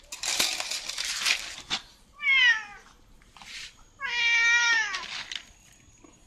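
Domestic cat meowing twice, a short falling meow about two seconds in and a longer one about two seconds later. Before them comes about a second and a half of hiss-like noise.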